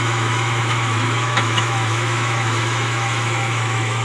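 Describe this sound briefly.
Komatsu PC75UU mini excavator's diesel engine running steadily under load while it digs, with scattered knocks and clunks from the bucket and soil.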